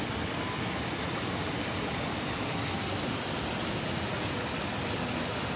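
Steady, even rushing noise with no distinct events or voices.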